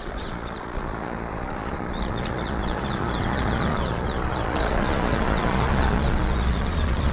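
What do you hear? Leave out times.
Street traffic: vehicles passing one after another, each swelling and fading, over a steady low engine rumble, with birds chirping now and then.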